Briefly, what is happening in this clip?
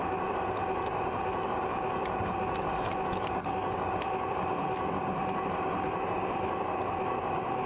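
Model train running on O27 track, heard up close from on board: a steady whine of the electric motor and gears over a rumbling hum, with a few faint clicks from the track.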